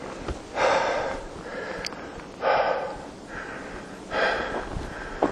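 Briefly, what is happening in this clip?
A hiker breathing hard under a backpack.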